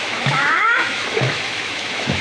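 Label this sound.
water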